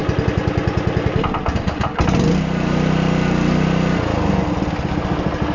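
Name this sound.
small engine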